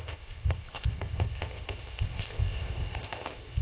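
A fishing kayak moving on calm water: irregular low thumps knocking through the hull, about two a second, with small water splashes and sharp clicks.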